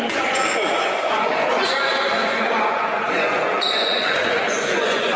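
Echoing training-hall noise: laughter and voices over repeated thuds, with a few brief high squeaks.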